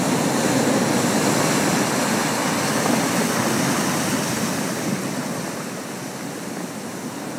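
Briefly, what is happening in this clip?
Sea surf breaking and washing back over a shingle beach of rounded pebbles, the backwash rolling the stones. The noise swells and eases with each wave.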